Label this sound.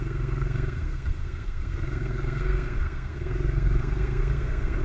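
motorcycle engine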